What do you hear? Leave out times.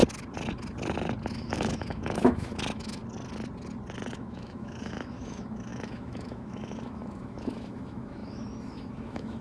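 Kitten purring continuously and very loudly while being stroked under the chin.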